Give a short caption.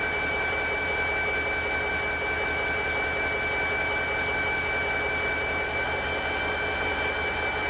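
Diesel freight locomotives running.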